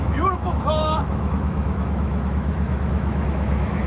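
1969 Chevrolet Camaro's factory V8 idling steadily, a low, even exhaust note.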